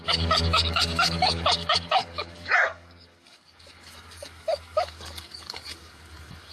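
A small dog yapping rapidly, about five high-pitched barks a second for a couple of seconds, ending in a longer, higher yelp. Later come two quieter yips and a couple of sharp ticks.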